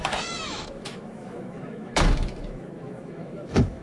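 A plastic storage box's lid being slid and handled: a click and a short squeak, then two knocks about a second and a half apart, the first a heavier thud.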